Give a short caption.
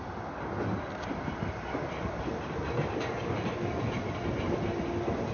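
Class 317 and Class 319 electric multiple units coupled together running through the platform. The wheels rumble over the rails with occasional clicks at the joints, growing steadily louder as the carriages come alongside.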